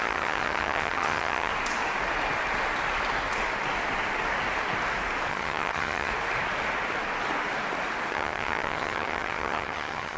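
Concert hall audience applauding steadily, easing off slightly near the end.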